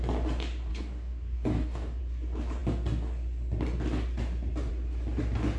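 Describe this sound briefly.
A cat's claws scratching and tapping on a leather sofa as it paws at a dangling cord, heard as a string of irregular clicks and knocks.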